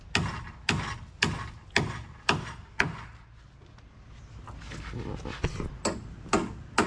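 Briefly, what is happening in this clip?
Hammer driving nails into the wooden hull of a boat under construction.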